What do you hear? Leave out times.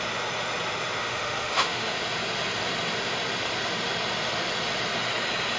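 Steady hissing rush from a handheld fiber laser welding setup, its shielding gas and fume extraction running while it welds silicon bronze wire onto galvanized steel.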